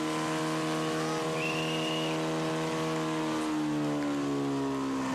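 Fire-sport portable pump engine running flat out as it feeds water to the two attack hoses, a steady high engine note that sags slightly in pitch toward the end.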